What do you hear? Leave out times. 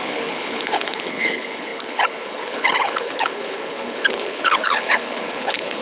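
Aerosol spray-paint can being shaken, its mixing ball rattling inside the metal can in bursts of quick, ringing clinks, several times with pauses between.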